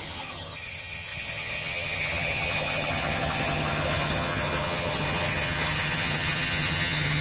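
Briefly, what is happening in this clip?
Whine and rush of a radio-controlled F-104 Starfighter model jet's electric ducted fan while taxiing.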